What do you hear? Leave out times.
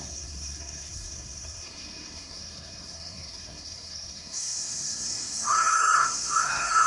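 Insects shrilling steadily in the trees, the drone stepping louder or softer at a few cuts.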